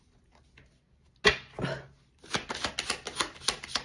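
A deck of oracle cards being shuffled by hand: one sharp slap of the cards about one and a half seconds in, then a fast run of card clicks, about five a second.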